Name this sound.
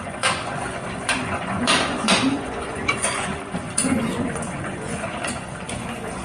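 kitchenware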